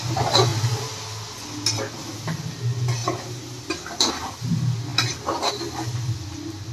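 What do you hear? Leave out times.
Metal spoon scraping and clinking against the inside of a pressure cooker as leftover rice is mixed into fried vegetables, in irregular strokes.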